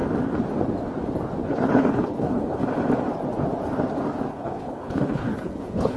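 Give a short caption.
A dog sled running along a snow trail behind its husky team.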